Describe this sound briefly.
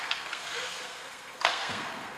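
Ice hockey skate blades and sticks on the ice of a large rink: four sharp knocks, each trailing off in a long echo, with smaller clicks and blade scrapes between them.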